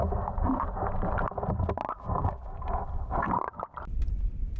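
Water sloshing and gurgling around a submerged camera as a smallmouth bass is let go by hand, with many small irregular knocks. About four seconds in it gives way to a steadier low rumble.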